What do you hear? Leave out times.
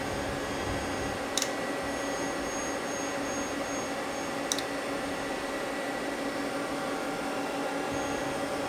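Steady, many-toned hum of a powered-up Mazak CNC lathe standing idle with its spindle stopped, and a few faint clicks from control-panel keys being pressed.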